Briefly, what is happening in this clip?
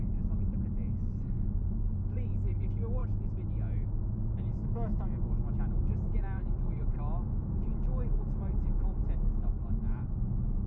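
A VW Golf R's turbocharged four-cylinder engine and road noise heard from inside the cabin while driving: a steady low drone.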